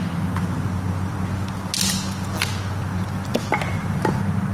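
Split firewood being pulled apart and handled after a machete strike: a sharp wooden crack about two seconds in, then a few light clicks and knocks of wood and blade.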